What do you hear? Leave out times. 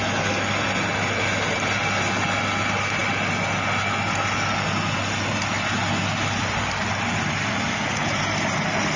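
Cube paper-wrapping machine running steadily: a continuous mechanical clatter over a constant motor hum.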